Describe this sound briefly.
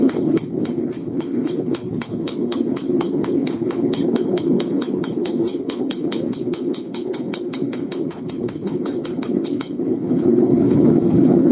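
Hand hammer striking a red-hot steel blade, forged from a file, on an anvil in quick, regular blows, flattening the blade and setting the edge. Under the blows runs the steady roar of a propane gas forge.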